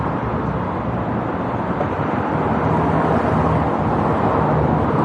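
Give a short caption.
City street traffic.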